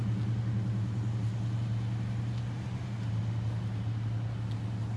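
Steady low mechanical hum that does not change, with a couple of faint ticks.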